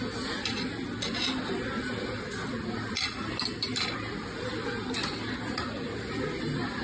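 Chopsticks and a small bowl clicking and clinking while someone eats from the bowl, a few sharp clicks bunched about two and a half to three and a half seconds in, over the steady low hum of a restaurant dining room.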